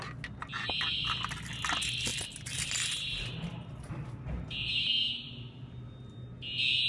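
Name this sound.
fire alarm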